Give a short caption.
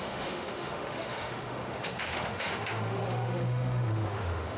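Metal spatula clicking and scraping on a flat steel griddle several times over food frying with a steady sizzle.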